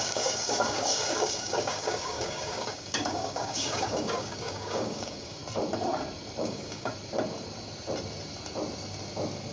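A steel spatula stirring and scraping around the inside of an aluminium pot, over a steady sizzle of spice paste frying in oil with a little water. The scrapes come in quick, regular strokes in the second half.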